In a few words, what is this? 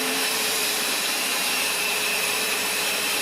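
table saw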